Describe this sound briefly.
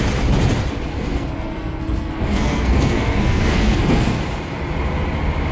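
Scania CN94UB single-decker bus heard from inside the saloon while under way: its 9-litre five-cylinder diesel engine drones steadily, with a low rumble and a whine that rises and falls.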